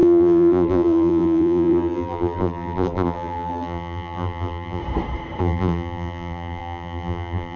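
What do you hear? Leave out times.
Onboard sound of a JR East E721 series electric train slowing down: the traction motor whine slides down in pitch as it brakes, over repeated rail-joint clicks.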